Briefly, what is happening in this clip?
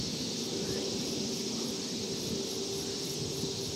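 A steady chorus of insects, with a rapid pulsing high trill at times, over the faint, slowly growing rumble of a twin-engine jet airliner passing high overhead.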